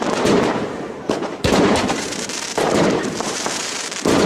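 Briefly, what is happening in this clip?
Fireworks display: a rapid, continuous barrage of bangs and crackling from aerial shells and rising sparkling tails.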